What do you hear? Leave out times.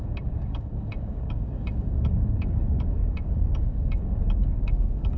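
Car cabin: the turn-signal indicator ticking steadily over the low rumble of the engine and tyres.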